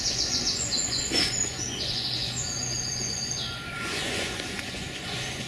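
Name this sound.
songbird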